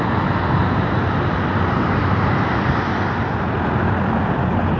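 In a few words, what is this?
ambient noise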